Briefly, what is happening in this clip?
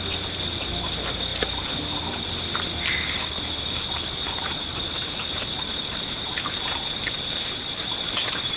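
Steady, high-pitched night chorus of forest insects.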